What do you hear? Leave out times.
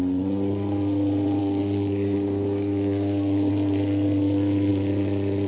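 Handheld thermal mosquito fogger, a pulse-jet engine, running with a loud, steady drone while it pumps out insecticide fog.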